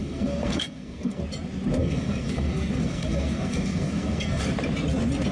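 Cutlery and glassware clinking at a dining table: scattered sharp clicks and chinks. Under them runs the steady low rumble of a moving railway carriage.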